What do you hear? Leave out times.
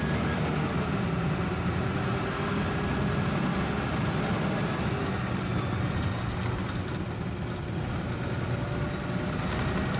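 Interior running sound of a Nissan Diesel Space Arrow RA coach with an inline-six turbo diesel and torque-converter automatic, pulling away and accelerating.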